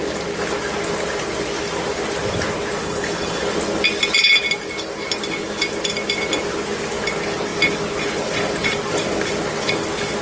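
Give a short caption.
Steel bolts clinking against each other and the cast-iron head of a Farmall touch control unit as they are picked up and threaded in by hand. The clinks come in several short bursts of sharp clicks, over a steady background hum.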